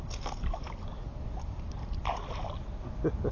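Wind rumbling on the microphone aboard a kayak, with a few short clatters of gear being handled and some brief bits of a man's voice near the end.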